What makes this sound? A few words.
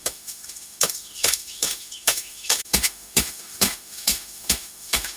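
knife chopping soil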